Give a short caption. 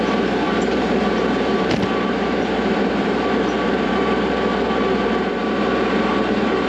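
Kubota L3301 tractor's three-cylinder diesel engine running steadily.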